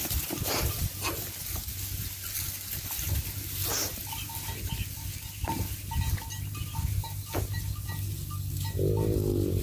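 Cattle in a herd: one short bawl near the end, over scattered light clicks and rustles and a low steady hum.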